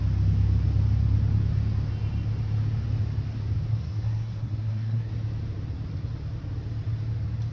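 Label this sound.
vehicle engine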